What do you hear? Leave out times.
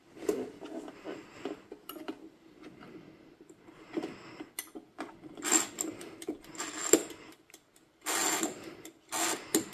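Clicks, knocks and rubbing as hands handle a Tower Vortx air fryer's plastic and metal body and drawer cavity.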